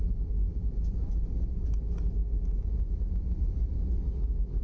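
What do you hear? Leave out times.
Airliner cabin noise during the landing rollout: a loud, steady low rumble from the wheels on the runway and the engines, with a steady hum over it.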